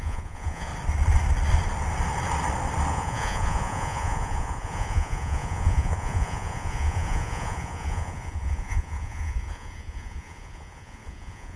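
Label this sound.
skis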